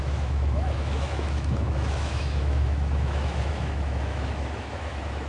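Wind buffeting the microphone over the rush and splash of water along a moving motorboat's hull: a steady deep rumble with a hiss that swells and fades every second or so.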